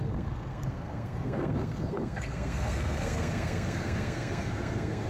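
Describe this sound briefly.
Double-decker bus driving past close by over a steady low traffic rumble.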